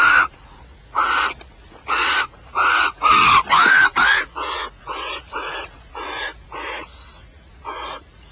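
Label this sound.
barn owl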